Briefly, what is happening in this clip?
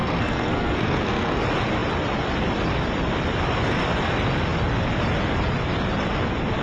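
Steady, loud engine and wind noise of an aircraft in flight, an even rushing din with no changes in pitch.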